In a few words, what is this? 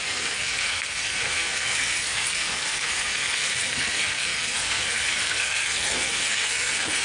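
frying pan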